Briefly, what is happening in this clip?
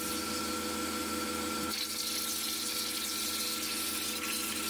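Jasic Cut 45 plasma cutter on a homemade CNC table cutting sheet steel: a loud, steady hiss of the arc and air, dipping briefly a few times.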